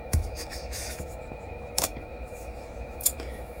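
Tarot cards being handled on the table: a sharp tap about a third of a second in, a few quick papery slides, and another tap about two seconds in, over a faint steady hum.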